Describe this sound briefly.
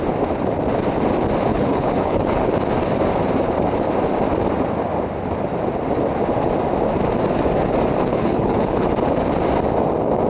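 Wind rushing steadily over the on-board microphone of a Yamaha XT660Z Ténéré being ridden, with the bike's single-cylinder engine running underneath. The noise eases briefly a few times.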